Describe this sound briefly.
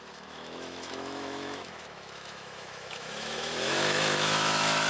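A 150cc off-road go-kart buggy's small engine revving up and down as it drives over dirt trails.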